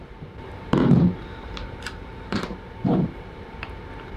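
A few knocks and clicks of a disassembled impact driver's plastic housing and a screwdriver being handled and set down on a tabletop, the loudest about a second in, over a faint steady hum.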